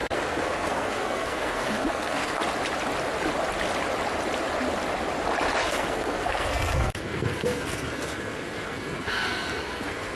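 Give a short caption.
Running river water throughout.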